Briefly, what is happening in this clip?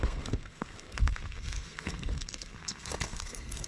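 Handling noise while a bass is unhooked: irregular sharp clicks and knocks of pliers and hands working a crankbait's hooks out of the fish's mouth, over a low rumble of wind on the microphone.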